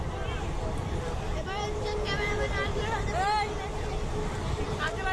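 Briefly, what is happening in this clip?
Passengers' voices talking over the steady low rumble of a moving train carriage.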